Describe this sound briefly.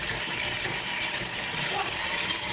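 KitchenAid Classic stand mixer running steadily, its wire whisk beating butter and sugar in the stainless steel bowl. The butter is still hard, so it breaks up into crumbs instead of creaming.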